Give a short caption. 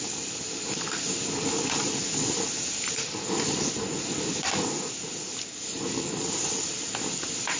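Pot of water at a rolling boil with raw chicken pieces blanching in it, bubbling steadily. Now and then a short sharp click of metal tongs against the pot.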